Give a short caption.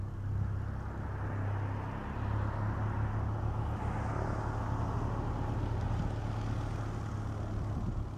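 Piston engines of propeller-driven light aircraft running at low power on the ground as they taxi.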